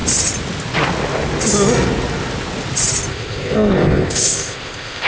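Ghungroo ankle bells jingling in short bursts, four times, about every second and a half, like someone stepping while wearing them. Steady rain hisses underneath.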